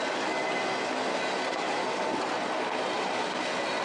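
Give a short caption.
Loaded double-stack container well cars of a Union Pacific freight train rolling past at slow speed. The steel wheels make a steady rumble and clatter over the rail.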